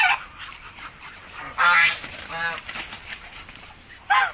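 Domestic ducks calling loudly and harshly in alarm as they are chased with a catching net: a loud call at the start, another about two seconds in, and several quick ones near the end.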